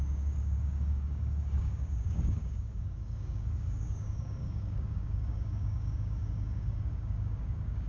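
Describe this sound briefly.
The Scania N94UD bus's 9-litre DC9 inline-six diesel pulls with a heavy rumble, heard on board. Over it a loud, high turbo whistle rises and falls with the revs; it is the sign of a leaking turbo.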